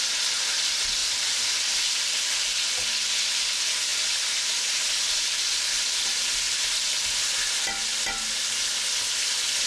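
Green chillies sizzling steadily as they deep-fry in hot oil in a kadhai, with a couple of light clicks about seven and a half seconds in.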